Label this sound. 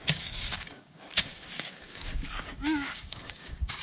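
metal detector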